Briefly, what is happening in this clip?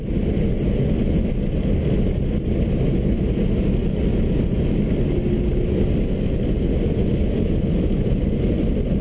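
Subaru BRZ heard from inside the cabin while lapping a race track at speed: its flat-four engine together with road and wind noise make a steady low rumble.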